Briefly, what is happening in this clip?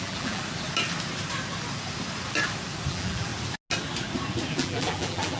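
Spatula scraping and clacking against a wok as shredded bamboo shoot and shrimp are stir-fried, over a steady sizzle.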